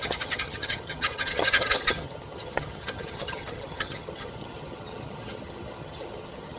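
Small metallic clicks and scrapes from a nut being worked off a VW 36HP crankcase stud by hand. They come in a quick, dense run for about two and a half seconds, then only the odd click.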